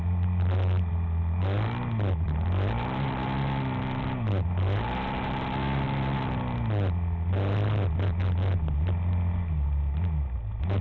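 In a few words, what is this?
engine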